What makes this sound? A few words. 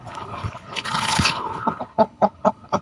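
chicken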